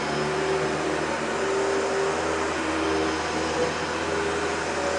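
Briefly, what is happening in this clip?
Shark DuoClean upright vacuum cleaner running on carpet as it picks up dog hair and tumble-dryer lint.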